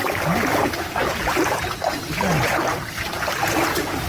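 Wading footsteps through shin-deep floodwater: legs pushing through the water, sloshing and splashing unevenly with each step.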